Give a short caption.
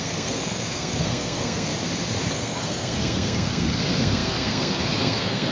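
Tall waterfall heard close to its base: a loud, steady rush of falling water.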